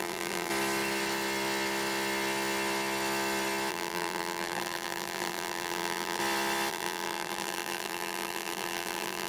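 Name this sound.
electric motor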